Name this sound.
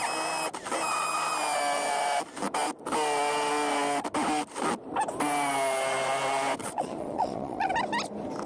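power tool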